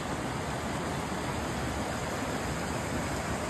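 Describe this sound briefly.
Steady rushing of water pouring down a small waterfall.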